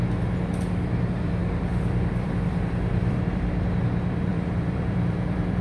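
Steady low drone of a cargo ship's running engine and machinery, an even hum under a constant rushing noise.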